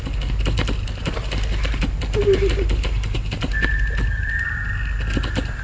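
Young long-tailed macaque chewing and handling food: faint, irregular small clicks. A thin, high, steady whistle-like tone comes in about three and a half seconds in and holds, sinking slightly in pitch.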